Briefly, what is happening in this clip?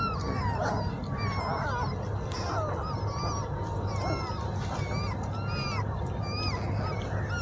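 A litter of young puppies squeaking and whimpering while suckling: many short, high squeaks that bend up and down in pitch, over a low steady hum.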